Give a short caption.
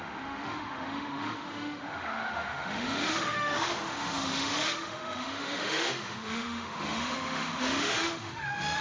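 Car engine revving hard and repeatedly bouncing off its rev limiter, pitch climbing and falling over and over, while the spinning rear tyres screech and skid through continuous drifting.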